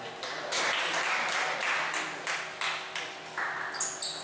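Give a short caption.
Table tennis rally: the ball clicks sharply off the bats and the table in quick, irregular exchanges in a large hall.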